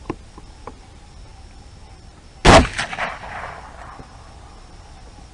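A single rifle shot about two and a half seconds in, with an echo trailing off for about a second after it.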